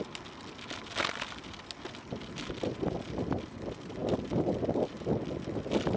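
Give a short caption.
Wind buffeting the microphone of a moving bicycle's camera, in gusts, mixed with the noise of cars in traffic and irregular crackles and knocks from riding over the road.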